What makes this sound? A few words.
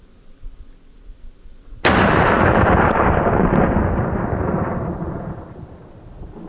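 rifle shot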